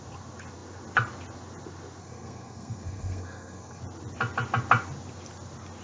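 A wooden spoon clicking against a bowl of red lentil soup while eating: a single click about a second in, then a quick run of about five clicks a little past halfway as the spoon scoops.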